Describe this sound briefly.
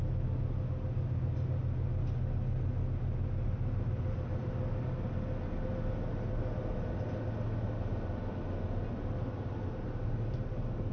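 Steady low mechanical rumble with a faint steady hum above it, unchanging throughout.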